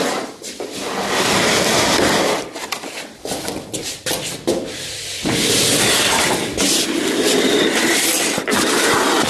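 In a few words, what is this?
scraping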